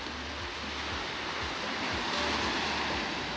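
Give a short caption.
Small waves breaking and washing up on a sandy shore.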